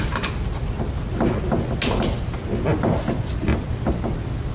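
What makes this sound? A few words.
coolant fill tool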